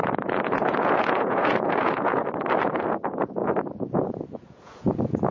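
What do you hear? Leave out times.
Wind gusting over the microphone in loud, uneven buffets with short lulls.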